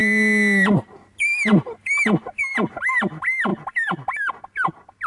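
Elk bugle blown on a Black Magic diaphragm call through a Bully Bull Extreme grunt tube: the high bugle note breaks down into a low grunt, then a run of about nine chuckles, each a quick falling note, coming a little faster toward the end.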